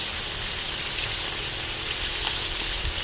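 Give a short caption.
Chicken and chili paste frying in a large wok, a steady sizzle with a low rumble underneath.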